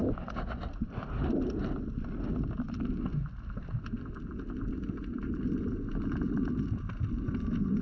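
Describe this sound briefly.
Underwater ambience picked up by a camera below the surface: a steady low rumble of moving water with occasional thumps and a fine crackle of faint clicks.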